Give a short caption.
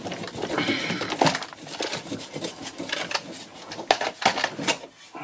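Irregular metal clanks, knocks and scrapes of a Porsche 996's rear suspension control arm and its bolts being worked loose and handled by hand.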